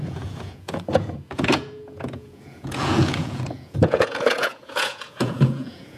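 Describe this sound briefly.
Hard plastic parts of a Brother SE600 sewing and embroidery machine being handled: the embroidery unit set down and fitted onto the machine, with irregular clunks, knocks and rustling.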